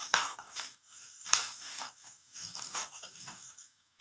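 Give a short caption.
Black plastic parcel wrapping being slit with a knife and torn open: a run of irregular crinkling and ripping.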